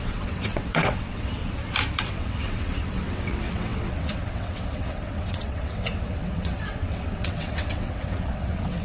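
Kitchen knife cutting limes and knocking against a plastic bowl: one sharp knock about a second in, two more a second later, then scattered lighter clicks over a steady low hum.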